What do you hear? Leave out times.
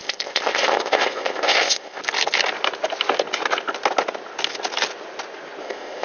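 Rustling and crinkling handling noises come in irregular bursts, with scattered light clicks.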